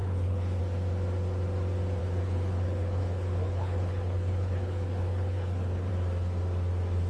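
Boat engine running steadily under way, a constant low hum that keeps the same pitch throughout.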